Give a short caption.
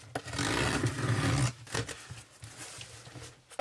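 A cardboard shipping box being handled and unpacked by hand: cardboard flaps scraping and paper wrapping rustling, broken by small knocks and clicks.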